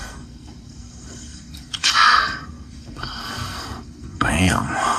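A man's whispered, breathy vocal sounds, with a sharp click about one and a half seconds in followed by a hissing breath, and a short voiced sound near the end.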